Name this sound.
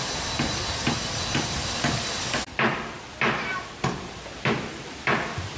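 hammer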